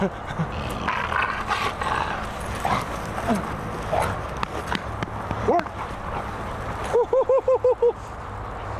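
Pit bull-type dog, worked up for bite work, whining and yipping in short excited cries, with a quick run of about seven yips near the end.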